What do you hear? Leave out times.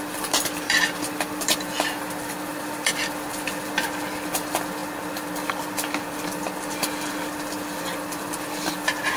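Chopsticks and tableware clicking and clinking against a dish while someone eats, scattered and irregular, over a steady low hum.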